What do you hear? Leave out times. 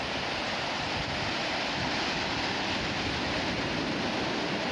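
Black Sea surf: waves breaking and washing up the shore in foam, a steady rushing noise.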